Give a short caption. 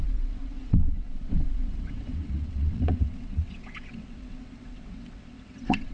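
Small waves lapping and sloshing against a half-submerged GoPro dome housing at a kayak's side, heard as a muffled low rumble that swells and fades, with a few sharp knocks against the hull.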